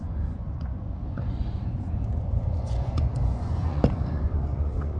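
Steady low outdoor rumble with a few light clicks and knocks, one sharper click about four seconds in.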